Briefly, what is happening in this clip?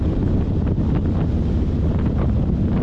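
Wind buffeting the microphone: a loud, steady low rumble that holds unchanged throughout.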